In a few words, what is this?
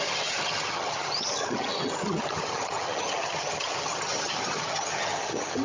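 leaves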